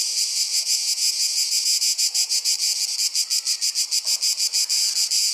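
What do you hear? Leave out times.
Dense chorus of summer insects: a loud, high, rapidly pulsing buzz that keeps on without a break.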